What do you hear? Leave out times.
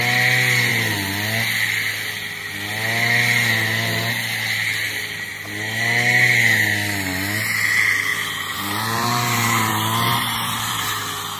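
Small engine of a homemade rice-cutting mower running steadily.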